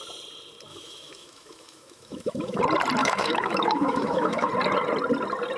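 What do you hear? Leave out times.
Exhaled bubbles from a scuba diver's regulator gurgling and rushing underwater, heard from inside the water. Two long exhalations.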